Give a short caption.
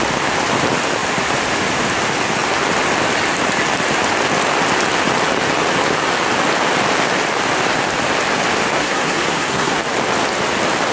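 Heavy rain pouring down steadily, a dense, even hiss of drops that doesn't let up.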